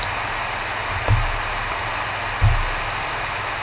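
Steady faint hiss of the recording's background noise, with two soft low thumps about a second and a half apart.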